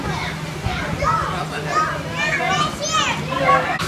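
Children playing, with overlapping high-pitched shouts and chatter, over a steady low hum.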